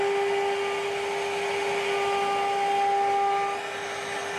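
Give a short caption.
CNC router spindle running with a steady high whine while its small bit carves a relief pattern into a wooden panel, over the hiss of wood being cut. The cutting noise swells and eases as the bit moves through the wood.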